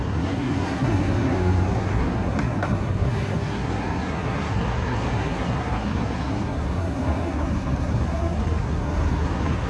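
Road traffic at a busy intersection: cars driving past, their engines and tyres making a steady noise. A couple of short clicks sound about two and a half seconds in.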